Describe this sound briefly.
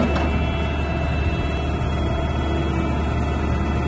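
Diesel engine of a Sumitomo SH120 excavator running steadily while the boom and arm are worked.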